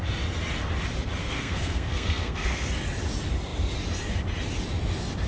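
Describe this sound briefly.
A cloth rag wiping oil onto the bare end grain of a wooden cutting board: soft rubbing strokes over a steady low background rumble.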